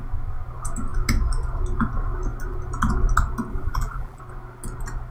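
Computer keyboard keys clicking as code is typed, in irregular runs of several keystrokes a second, thinning out near the end.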